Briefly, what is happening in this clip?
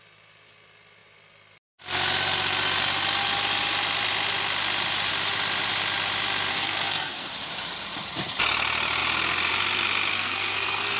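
Massey Ferguson tractor's diesel engine labouring under a heavily loaded trolley, heavy enough to lift the tractor's front wheels.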